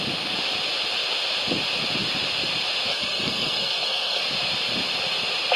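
Steady background hiss with faint, irregular wind rumble on the microphone; the rocket's engines have not yet ignited.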